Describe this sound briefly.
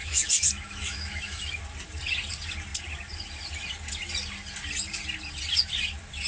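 Many caged parrots chirping and squawking together, short high calls overlapping without a break, over a steady low hum.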